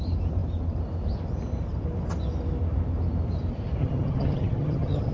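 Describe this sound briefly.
Outdoor ambience: a steady low rumble with a few faint clicks.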